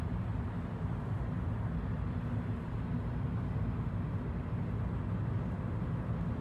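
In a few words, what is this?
car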